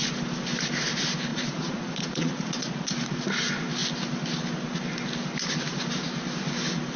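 Pens being slid into the fabric pen loops of a notebook pen holder by gloved hands: faint rustling, a quick cluster of small clicks about two and a half seconds in as pen barrels knock together, and one sharper click about five and a half seconds in.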